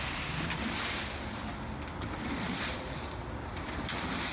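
Leaf rakes scraping and rustling through dry leaves and grass in repeated strokes, each stroke a surge of hiss.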